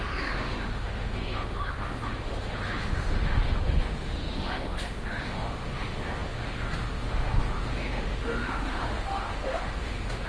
Daya Rd., Daya Dist., Taichung City - walking in the traditional market
traditional market, traffic sound, vendors peddling, Traditional market area, Binaural recordings, Sony PCM D100+ Soundman OKM II
Daya District, Taichung City, Taiwan, 19 September 2017, 12:18